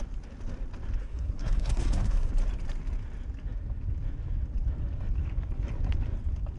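Trek Marlin 6 hardtail mountain bike rolling fast over dirt singletrack and tree roots: tyre noise and many quick rattles and clicks from the bike. Steady wind rumble sits on the microphone. A rougher, louder stretch comes about one and a half seconds in.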